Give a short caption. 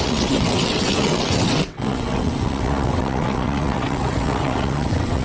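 Rushing muddy floodwater and heavy rain: a steady, loud roar with a low steady hum underneath.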